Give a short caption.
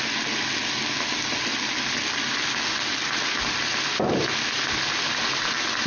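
Chopped peppers, courgette and onion in olive oil sizzling in a hot frying pan.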